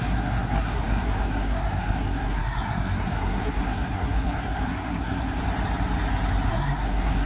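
Small diesel shunting locomotive's engine running with a steady low throb as the locomotive moves slowly, growing a little louder in the second half as it draws closer.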